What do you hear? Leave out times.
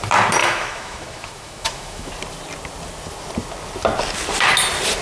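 Irregular clanks, knocks and small clinks of a 3D printer's metal gantry frame being handled and fitted together.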